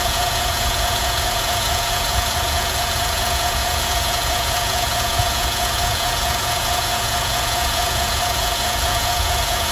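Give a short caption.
Film projector running steadily, its motor and mechanism giving a constant hum.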